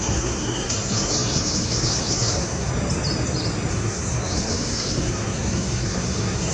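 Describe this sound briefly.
Outdoor ambience.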